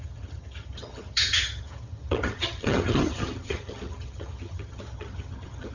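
A dog moving about on a rubber-matted floor: a brief high sound about a second in, then a cluster of thumps and scuffles as it drops down to lie on the floor.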